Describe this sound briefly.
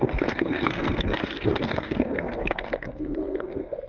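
River water gurgling and churning around the camera as it goes under in a submerged rock channel, heard through the waterproof camera housing.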